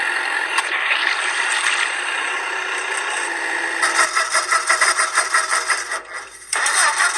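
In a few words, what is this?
motor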